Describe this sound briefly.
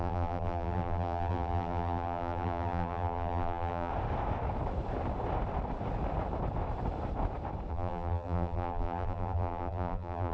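Heavy, steady wind noise on the microphone of a moving motorcycle, a 2010 Honda CBF600, with the bike's running sound beneath it.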